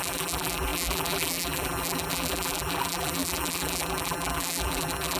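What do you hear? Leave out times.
The Clark Fork River running high at about 18,000 cfs, a loud, steady rush of fast water with a deep rumble underneath.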